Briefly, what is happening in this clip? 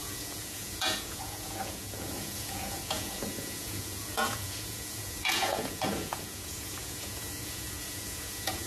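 Metal spatula and ladle clinking against an aluminium wok and a stainless steel bowl as fried fish in sauce is scooped out and served. About half a dozen sharp clinks.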